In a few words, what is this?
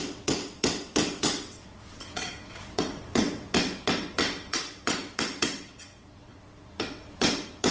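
hammer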